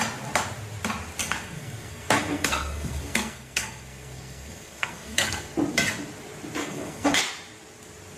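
A metal spatula stirring chunks of oncom in a stainless steel frying pan: irregular scrapes and clinks of metal on metal, about one or two a second. The strokes stop near the end.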